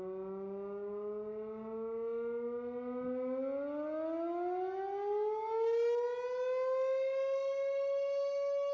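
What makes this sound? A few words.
siren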